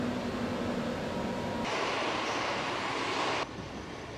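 Truck assembly-plant machinery noise: a steady hum, then a louder hiss for about two seconds that cuts off abruptly about three and a half seconds in.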